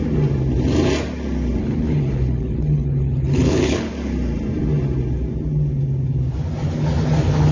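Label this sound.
car engine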